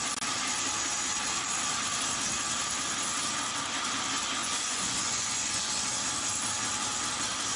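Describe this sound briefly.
Band saw cutting a coconut-wood board, a steady loud hissing whine of blade and wood.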